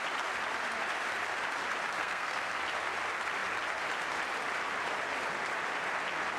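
Crowd applauding, steady and unbroken.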